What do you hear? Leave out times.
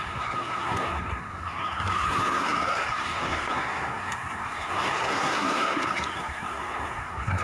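Small sea waves washing onto a shallow sandy shore.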